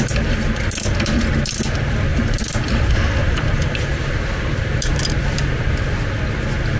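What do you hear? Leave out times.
Irregular light metallic clicks and taps of fasteners and parts being handled while screws are worked loose on a power wheelchair's frame near its motor-gearbox, over a steady low hum.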